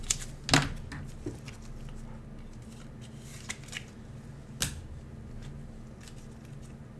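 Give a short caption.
Trading cards being handled by gloved hands on a table: scattered light clicks and rustles.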